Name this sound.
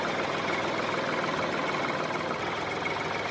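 engine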